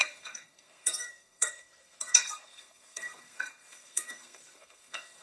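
Metal fork clinking and scraping against a dinner plate as food is scooped up: about ten sharp, ringing clinks spread unevenly over several seconds.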